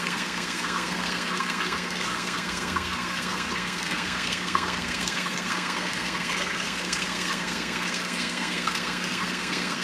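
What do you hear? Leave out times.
Aquarium water bubbling and trickling steadily as the tank's filter and aeration stir it, with a steady low hum underneath.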